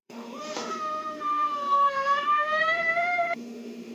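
One long, wavering, meow-like call of about three seconds, dipping and then rising in pitch, cut off abruptly near the end.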